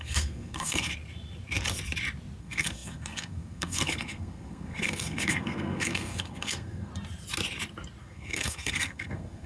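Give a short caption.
Glossy photo cards being handled.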